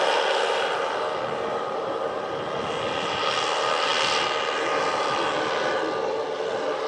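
The twelve 10 cc OS model engines of a 1:10-scale Dornier Do X model flying boat running together in flight, a steady many-engined propeller drone as the model climbs away.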